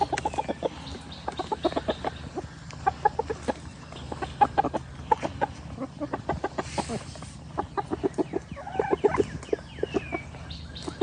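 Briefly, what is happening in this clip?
Hens clucking in quick short bursts while pecking at biscuit crumbs on a plastic cutting board, with the taps of their beaks on the board.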